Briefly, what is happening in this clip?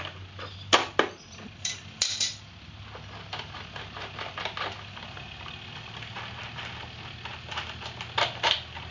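Irregular clicks and metallic clinks of a hand tool and a plastic bracket being handled while motorcycle turn-signal indicators are unscrewed from it, with a low steady hum underneath.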